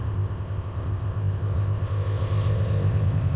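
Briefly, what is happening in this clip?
A 1995 Dodge Ram's 12-valve Cummins inline-six diesel pulls through an acceleration run under load.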